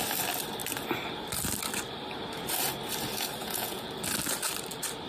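Scattered clicks, taps and rustles of crispy tater tots being dropped onto paper plates, with a duller knock about a second in.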